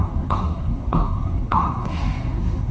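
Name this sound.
spoon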